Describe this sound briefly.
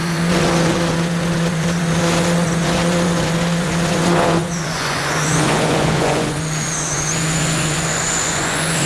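Parkzone Radian's electric motor and propeller humming steadily in flight, heard from the plane's own camera, with wind rushing past the airframe.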